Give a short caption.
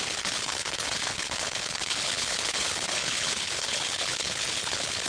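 A long string of about 60,000 firecrackers going off.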